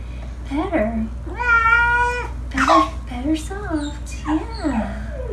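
A young kitten meowing repeatedly: a handful of short calls, with one longer drawn-out meow about one and a half seconds in.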